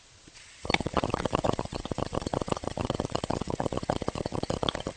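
Water bubbling rapidly in a dense stream of small pops and gurgles, starting about a second in.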